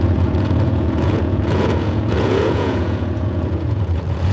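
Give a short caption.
Several demolition derby cars' engines idling together.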